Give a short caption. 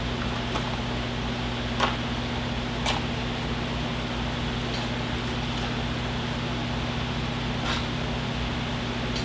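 A steady electric hum and hiss, like a fan running in a small room. About eight light clicks and a brief rustle sound over it as hands handle small items at a workbench.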